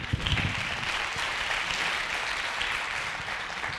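Audience applauding in a hall, breaking out suddenly and slowly tapering off near the end.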